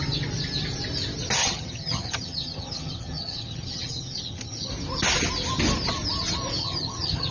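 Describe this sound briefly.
Small birds chirping over and over in quick falling notes.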